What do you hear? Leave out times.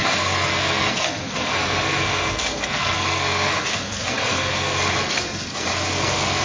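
A room full of industrial sewing machines running at once, the nearest a Juki, with an uneven level as machines stitch and pause, and voices underneath.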